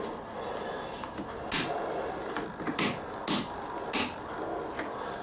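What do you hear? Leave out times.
Five sharp clicks, irregularly spaced, as a flexible filler spreader scrapes and flicks against the edges of a metal water pump end cap while car body filler is pressed into its holes.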